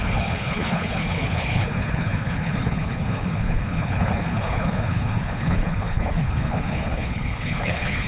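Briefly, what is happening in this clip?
F-35B fighter jet engines running at taxi power: a loud, steady jet rumble with a thin steady high whine over it.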